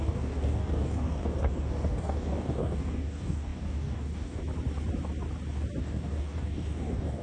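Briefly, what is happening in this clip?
Wind buffeting the microphone and water rushing in a boat's wake, over the steady low rumble of the boat's engine.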